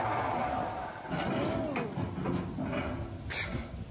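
Trailer's electric winch running as it pays out cable to let a pickup truck down off the trailer, with a short hiss near the end.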